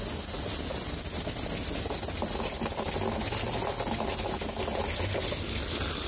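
Garden hose spraying a steady stream of water onto the soil of a mulched garden bed.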